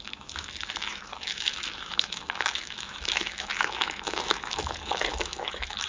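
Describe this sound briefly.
Wire balloon whisk stirring thick cookie batter in a glass bowl: rapid clicking and scraping of the wires against the glass, with a wet squish from the batter.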